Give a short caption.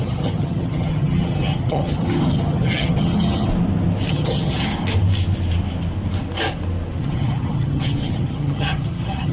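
Pencil scratching on paper in many short, irregular strokes, over a low steady hum.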